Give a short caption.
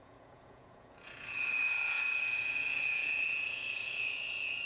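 Harbor Freight drill press cutter biting into a poker chip: a loud, high-pitched screeching whine of the spinning cutter milling the chip.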